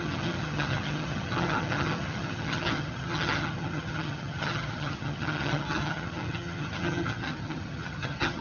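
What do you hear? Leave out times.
Diesel engines of JCB 3DX backhoe loaders running steadily under load while a steel backhoe bucket digs through broken concrete and rubble, with several sharp clanks and knocks of metal on concrete.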